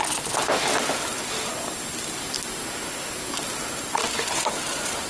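Bare feet stepping on carpeted stairs, heard as soft steps with sharp knocks: a cluster of them in the first second and two louder ones about four seconds in.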